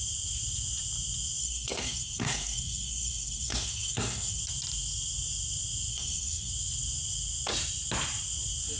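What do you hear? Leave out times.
Traditional horsebows being shot at 20 m, about nine shots.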